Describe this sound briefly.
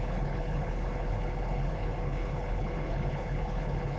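Engine-room machinery running steadily.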